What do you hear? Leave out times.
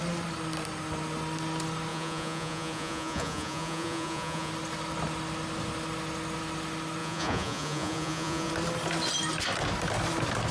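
Ez-Pack Apollo rear-loader garbage truck running with a steady mechanical whine while its cart tipper dumps a plastic cart into the hopper.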